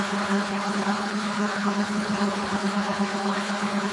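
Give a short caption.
DJI Mavic 2 quadcopter's motors and propellers humming steadily in flight, heard close up from the camera mounted on the drone's top.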